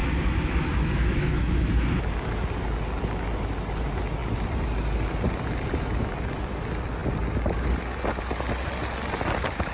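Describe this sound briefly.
Car driving, heard from inside the cabin.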